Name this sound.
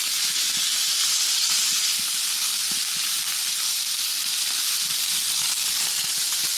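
steak sizzling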